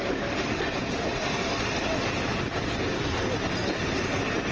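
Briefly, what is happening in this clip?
Steady rumble and wheel clatter of a heritage train running slowly along the line, heard from the open window of one of its carriages.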